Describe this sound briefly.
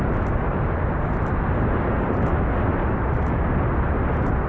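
Four RS-25 liquid-fuelled rocket engines of the SLS core stage firing at full duration during a static hot-fire test: a steady, deep, unbroken rumble.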